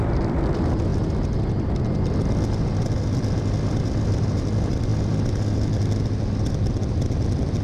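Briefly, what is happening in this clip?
Motorcycle engine running steadily at road speed over a constant rush of wind and road noise.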